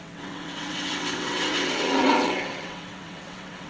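A vehicle engine in a film soundtrack played through a television's speaker. Its pitch slowly rises and it grows louder, then fades away about two and a half seconds in, over a steady low hum.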